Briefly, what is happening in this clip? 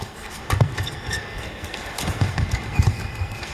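Badminton rally on an indoor court.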